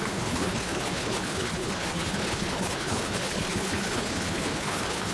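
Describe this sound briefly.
Gentle rain falling steadily, an even hiss of drops with no let-up.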